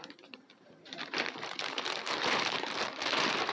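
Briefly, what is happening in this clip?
Plastic bag crinkling as a plush figure is worked out of it, in three bouts; the last is the longest and loudest.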